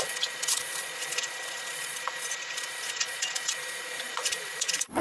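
Sparse light clicks and taps, roughly one a second, from parts being handled as a DVD drive is worked out of a desktop computer's drive bay, over a faint steady high tone.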